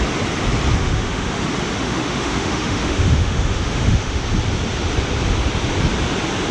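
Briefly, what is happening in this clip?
Small surf waves breaking and washing up a shallow sandy beach, with wind buffeting the camera microphone in gusts.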